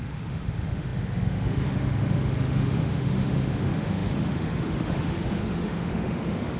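Street traffic passing: motorcycles and a small pickup truck driving by, their engine hum swelling about one and a half seconds in and holding steady.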